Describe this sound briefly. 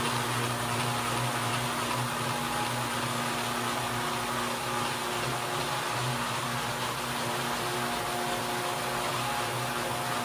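Electric floor machine running steadily, its motor humming as the pad scrubs a wet terrazzo floor to strip off the old wax.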